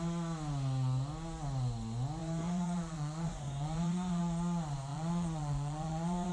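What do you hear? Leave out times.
Stihl MS 250 two-stroke chainsaw running at high revs.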